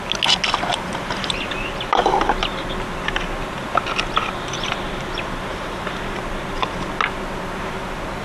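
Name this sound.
mussel flesh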